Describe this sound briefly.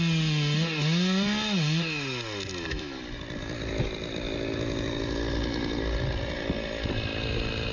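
Chainsaw cutting through large maple wood. The engine note holds steady and lower while it is loaded in the cut and rises briefly several times as the saw revs up between cuts.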